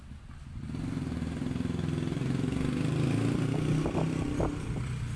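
Strong wind buffeting the phone's microphone: a low rumble that builds about half a second in and stays loud, with a few sharp buffets near the end.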